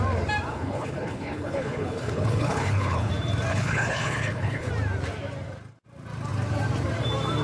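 Crowd chatter and hubbub of a packed street fair over a steady low rumble, with a few high rising whistle-like glides about three and a half seconds in. The sound cuts out for a moment about five and a half seconds in, then the crowd noise resumes.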